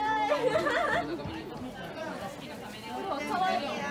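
Indistinct chatter of several people's voices, with a high-pitched voice loudest in the first second.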